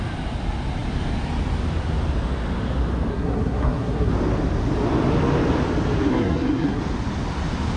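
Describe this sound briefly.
City street traffic.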